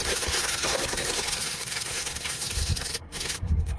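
Hand wire brush scrubbing rapidly back and forth over a rusty steel lawn mower deck, scraping off flaking paint and rust. The scrubbing stops about three seconds in, followed by a few dull bumps.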